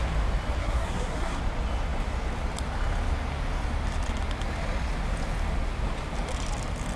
Soundscapes > Urban
Warsaw-East International Railway Station - North side - Main city bus terminal.
Tascam DR680 Mk2 and two Audio-Technica U851
Traffic, Transport, Bus, Street